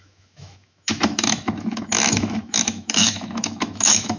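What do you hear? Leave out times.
Hands working plastic electrical connectors and rubber hoses in a car's engine bay.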